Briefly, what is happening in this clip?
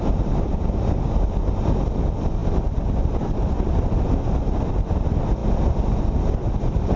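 Steady wind rush and road noise buffeting an exposed camera microphone on a vehicle at highway speed.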